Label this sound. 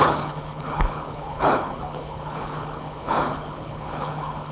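breathing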